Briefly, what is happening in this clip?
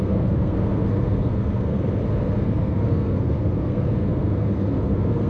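Cabin noise of a Boeing 787-10 landing, with its Rolls-Royce Trent 1000 engines heard from a seat over the wing: a steady rumble of engine and airflow.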